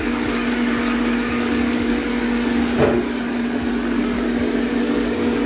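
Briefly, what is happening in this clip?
Xiaomi Mijia G1 robot vacuum running at maximum suction power: a steady low motor hum over the rushing of its fan.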